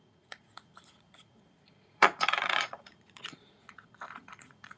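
Small hard make-up items clicking and clattering as they are handled and sorted through, with scattered light clicks and one louder clatter lasting about half a second, about two seconds in.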